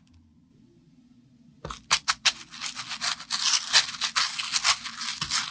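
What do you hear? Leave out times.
Small hard candy-coated chocolates clattering and rattling against each other and a plastic toy tub as doll figures and a toy boat are pushed into them, in several bursts of dense clicking.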